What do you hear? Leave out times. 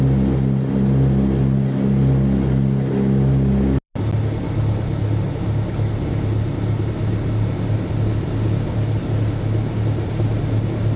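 Twin de Havilland Gipsy Major engines of a DH84 Dragon biplane running steadily in flight, heard from inside the cabin as a loud, even drone.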